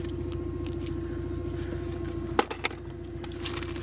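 Car engine idling, heard inside the cabin as a steady low rumble with a constant hum. There are a few sharp clicks a little past halfway and near the end.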